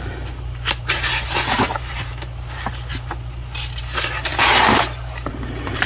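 Paper pages of a coloring book being turned and handled, soft rustles with a louder page turn near the end.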